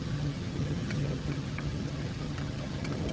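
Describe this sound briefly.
Steady rain with rolling thunder.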